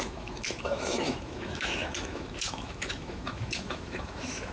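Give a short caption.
Eating sounds of momos in chilli sauce: chewing and slurping, with spoons and forks clicking sharply against ceramic plates several times.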